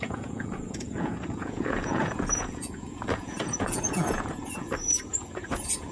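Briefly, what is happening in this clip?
Husqvarna Svartpilen 401 motorcycle rolling slowly down a rough, slippery dirt road: a low steady hum under irregular clattering knocks from the bike going over stones, with a few short, high brake squeaks.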